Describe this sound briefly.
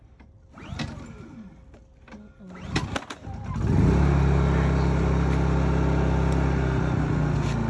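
Small Honda inverter generator, fed from a household natural-gas hose, pull-started: a couple of pulls of the recoil starter rope.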